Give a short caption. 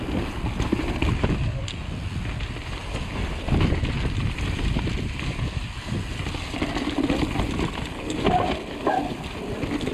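Mountain bike riding down a muddy woodland trail: knobbly tyres squelching and splashing through wet mud while the bike rattles and knocks over roots and ruts.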